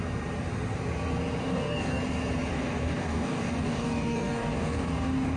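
An engine running steadily with a dense low rumble, its tone rising slightly about a second in.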